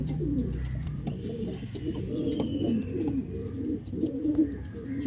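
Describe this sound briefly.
Domestic pigeons cooing continuously, with low wavering coos overlapping one another.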